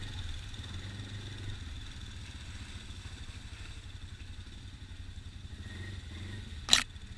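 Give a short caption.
ATV engine running, its rumble swelling and easing with the throttle.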